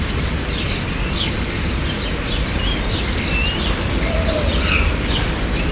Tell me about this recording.
Stopping in the little woods in the city, birds mixed with the sounds of cars.